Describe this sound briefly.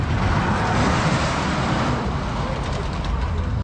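Alpine coaster sled running down its rail track: a steady low rumble of the wheels mixed with wind noise.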